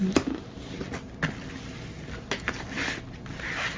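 Hands rubbing and pressing on a diamond painting canvas through its plastic cover film: soft rustling and scraping of the plastic, with a few sharp clicks, as the stiff canvas is pushed flat.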